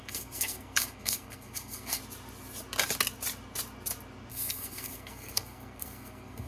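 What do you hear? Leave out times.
Tarot deck handled and shuffled by hand.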